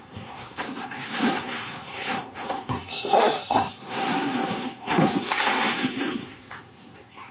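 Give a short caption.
Cardboard box and plastic bubble wrap being handled as a boxed speaker is pulled out: scattered rustles, scrapes and knocks.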